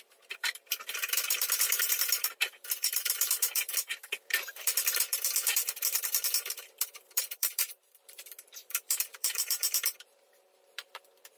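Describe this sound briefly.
A hand-lever farm jack being pumped under load, lifting a heavy hydraulic box on a dozer: bursts of rapid metallic clicking and rattling, with quiet pauses between them.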